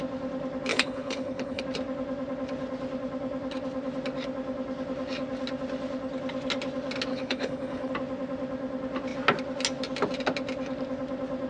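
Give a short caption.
Scattered metallic clicks and knocks of hand work on a truck engine's thermostat housing as the old thermostat is pulled out, over a steady machine hum.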